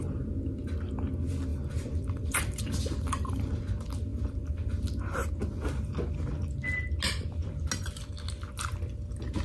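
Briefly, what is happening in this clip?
Close-up chewing and crunching of roast pork and rice.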